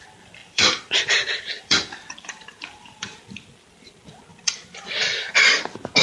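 A person coughing in sharp bursts, about half a second in, again a second later and once more near the end, with ragged breathing and smaller coughs between.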